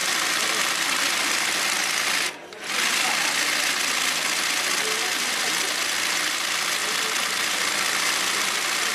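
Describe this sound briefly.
Industrial zigzag sewing machine running fast and steadily as it stitches yokofuri (side-swing) embroidery, filling in a design.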